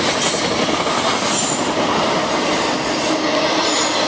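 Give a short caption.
Double-stack intermodal container train rolling past close by: the steady rumble and clatter of freight car wheels on the rails, with scattered sharp clicks.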